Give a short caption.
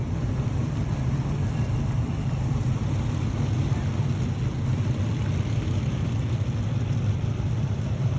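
A field of dirt modified race cars running together on the track, the loud, steady drone of many V8 engines under power.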